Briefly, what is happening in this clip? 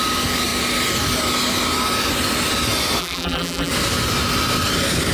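Jet engine running with a steady whine over a rushing noise, slowly getting louder.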